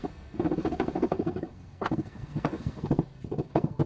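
Hammer beating a dent out of a 2005 Mitsubishi Kuda Grandia's sheet-metal body panel with light blows, in quick runs of several strikes a second broken by short pauses.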